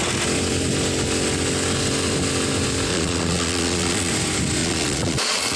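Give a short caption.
Small motorcycle engine running at a steady cruise.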